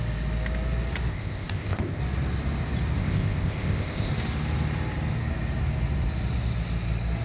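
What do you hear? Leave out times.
Engine and road noise of a vehicle heard from inside its cabin.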